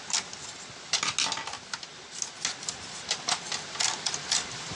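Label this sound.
printer mechanism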